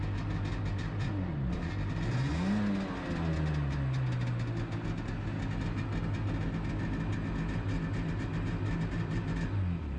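Sea-Doo jet ski's two-stroke Rotax 787 twin running out of the water. It idles, is revved once about one and a half seconds in, rising and falling back, then holds a slightly higher idle and begins to drop off near the end.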